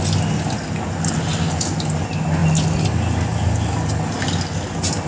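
Lemon juice dripping and splashing into a pot of hot water as a lemon half is squeezed over it: scattered small drips and ticks over a low steady hum.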